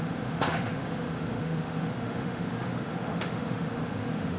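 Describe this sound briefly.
Steady hum of kitchen appliances and ventilation.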